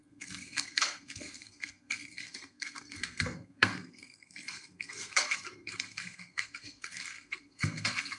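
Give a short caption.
Wooden spoon mixing torn rotis into wet curry in a large metal pan: irregular wet stirring and mashing, with scrapes and knocks of the spoon against the metal.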